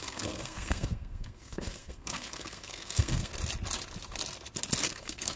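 Clear plastic zip-lock bag crinkling and crackling in irregular bursts as hands handle it and pull it open.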